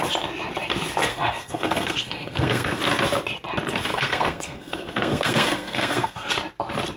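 Sheets of paper and newsprint rustling and crinkling in irregular crisp bursts as a hand sorts through a stack of documents.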